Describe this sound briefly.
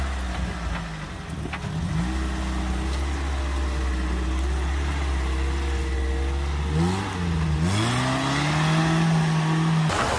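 Suzuki Samurai's engine revving up and easing off in low gear as it crawls through muddy ruts.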